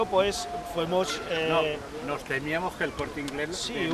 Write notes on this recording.
Pacífico Puente Abierto - CC Daoiz y Velarde (antiguos Cuarteles de Artillería)